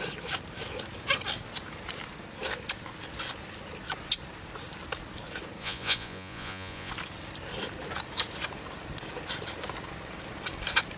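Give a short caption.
A person eating cooked river snails by hand from a glass bowl: many small clicks of shells against the glass and each other.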